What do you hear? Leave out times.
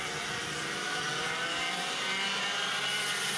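Racing kart engine running at speed around the circuit, its pitch rising as it accelerates and dropping as it slows for corners, several times over.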